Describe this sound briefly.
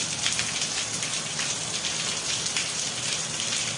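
Heavy rain pouring down, a steady dense hiss of falling water.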